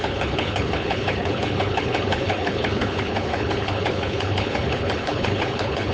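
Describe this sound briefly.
Atlas metal lathe running under its belt-driven electric motor while a boring bar takes a light clean-up cut of a couple of thou inside a bushing. It makes a steady mechanical running sound with a fast, even ticking that holds level throughout.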